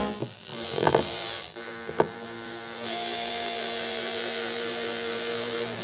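Cordless drill-driver driving a self-tapping screw through a rock-light mount into the sheet metal of a wheel arch. A few short clicks come first, then the motor runs steadily for about three seconds and stops shortly before the end.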